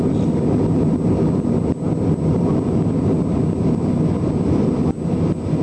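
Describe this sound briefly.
Steady low rumble of an Airbus A319's jet engines and rushing air, heard from inside the passenger cabin while the airliner climbs after takeoff.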